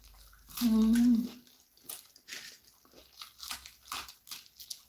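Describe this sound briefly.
Close-up eating sounds: crisp crunching and chewing of puffed rice mixed with chicken curry, heard as many small, irregular crunches and clicks.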